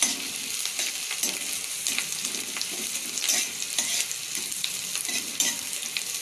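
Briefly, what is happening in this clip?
Chopped onion frying in hot oil in an aluminium kadai, sizzling steadily, while a spatula stirs and scrapes it with frequent clicks and taps against the pan.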